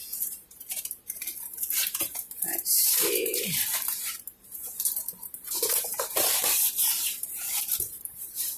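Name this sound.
canvas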